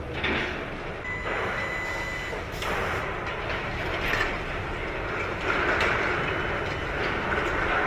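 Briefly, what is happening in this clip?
Assembly-floor noise in a helicopter factory: a steady hiss with irregular clatter and swells of louder noise, and a brief thin whistle-like tone early on.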